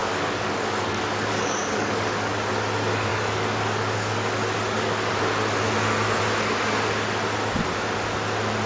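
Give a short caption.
Steady room noise: an even hiss over a constant low hum, like a fan or air-conditioning unit running.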